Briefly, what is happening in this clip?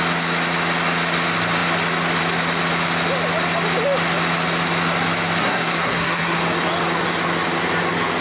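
Steady low hum of idling engines, with two low tones held under it.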